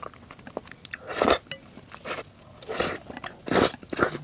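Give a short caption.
Close-miked eating sounds: chewing and slurping spicy noodles and cheese-topped rice cakes, in a quick irregular run of short smacks and slurps.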